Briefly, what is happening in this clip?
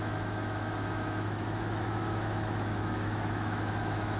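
Steady drone of shipboard machinery with a strong low hum, unchanging throughout, on the deck where the recovery winch hauls in its line.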